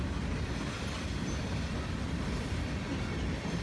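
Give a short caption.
Freight train's boxcars and tank car rolling past: a steady low rumble of steel wheels on the rails, with occasional clacks over rail joints and a few short high-pitched wheel squeaks.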